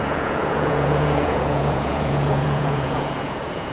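Distant jet engine noise from an Airbus A330neo on the runway: a steady, hazy rumble with a low hum that swells a little in the middle.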